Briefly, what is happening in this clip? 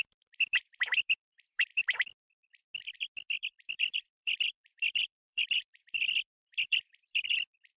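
Common quail calling.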